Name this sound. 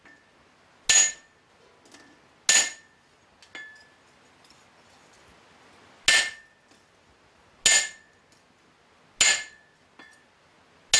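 hammer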